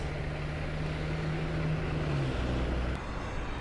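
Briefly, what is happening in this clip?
Road traffic: motor vehicles passing with engine and tyre noise. One engine's hum holds steady.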